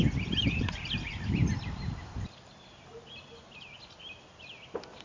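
Wind buffeting the microphone with a loud, uneven rumble that cuts off abruptly about two seconds in. Songbirds chirp repeatedly throughout, and there is a single faint knock near the end.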